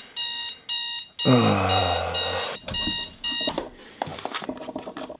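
Alarm beeping in short, evenly spaced bursts, about two a second, with a man's long groan falling in pitch in the middle. Near the end come small clicks and handling noises as a guard is fitted onto a beard trimmer.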